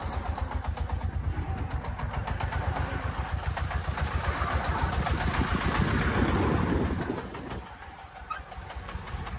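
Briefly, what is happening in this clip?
Loaded công nông three-wheeled dump truck's single-cylinder diesel engine chugging under load as it drives over soft ground, with the revs swelling now and then.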